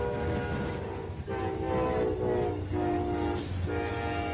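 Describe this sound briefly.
Diesel locomotive air horns sounding a quick string of blasts, each a different chord, changing abruptly from one to the next over the steady rumble of passing locomotives.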